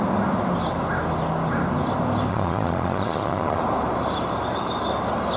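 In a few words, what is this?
birds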